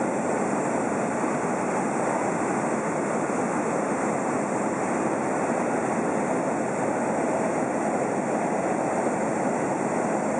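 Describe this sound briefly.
Steady drone of a Cessna's engine, propeller and rushing air, heard from inside the cabin in flight. It stays even throughout, with no change in power.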